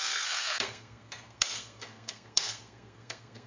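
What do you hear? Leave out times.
Portable band saw cutting through the steel arm of a scissor car jack.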